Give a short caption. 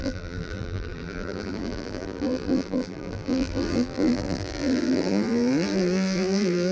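Dirt bike engine running under way, its pitch repeatedly climbing and dropping back as the throttle is worked and the gears change, over low wind rumble on the microphone.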